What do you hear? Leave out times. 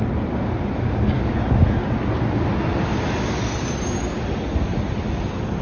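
Steady low rumble of a large vehicle running.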